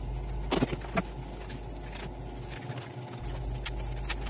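Scissors cutting foam filter sponge: a few faint, sharp snips, two about a second in and two near the end, over quiet room tone.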